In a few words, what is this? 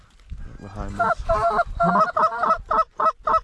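goose call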